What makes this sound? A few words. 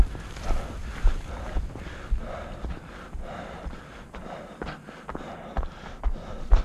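footsteps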